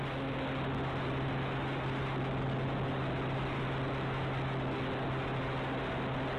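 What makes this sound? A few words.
model aircraft motor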